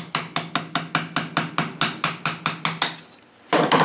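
Quick, even hammer taps on a screwdriver, about five a second, driving a stuck, stretched circlip off a gearbox shaft, with a low ringing tone under them. The tapping stops after about three seconds, and a brief loud clatter follows a little later.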